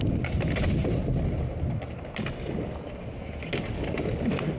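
Skate wheels rolling and striding over an outdoor rink's hard surface, a steady rumble with a few sharp clacks.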